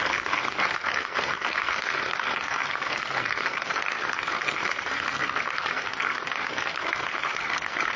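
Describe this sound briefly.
Audience applauding.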